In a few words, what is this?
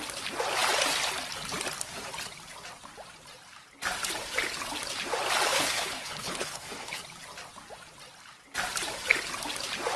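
oar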